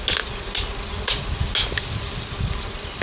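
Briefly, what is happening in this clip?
Sharp cracks of roe deer rib bones giving way as a Yakut knife cuts through them.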